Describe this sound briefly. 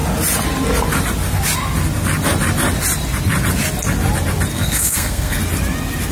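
Ballpoint pen (a Montex Hi-Fi) writing on paper: faint scratching in a run of short separate strokes.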